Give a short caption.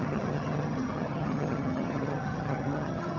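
Traffic ambience: a steady drone of road noise with engine tones that shift up and down in pitch.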